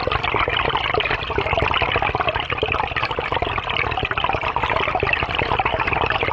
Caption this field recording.
Flowing stream caused by snow melt near Eastman Hall, Recorded with a hydrophone